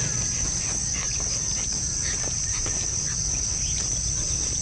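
Steady high-pitched chorus of field insects shrilling on one unbroken tone, over a low rumble.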